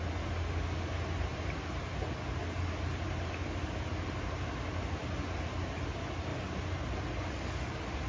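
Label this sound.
room noise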